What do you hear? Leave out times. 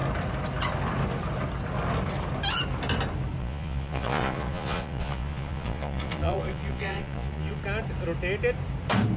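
Semi-truck diesel engine idling steadily, with a few sharp metallic knocks from the trailer's landing-gear crank handle being handled.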